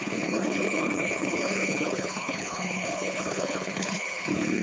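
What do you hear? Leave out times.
Electric hand mixer running steadily, its beaters swishing through cake batter in a metal bowl.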